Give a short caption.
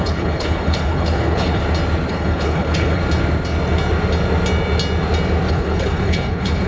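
Diesel-electric locomotive engine running steadily at close range, a deep, even hum with no pauses, as the locomotive creeps along the track.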